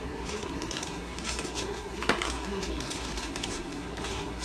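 Small plastic blind-bag packet being snipped with scissors and handled: faint scattered crinkles and light clicks, with one sharper click about two seconds in.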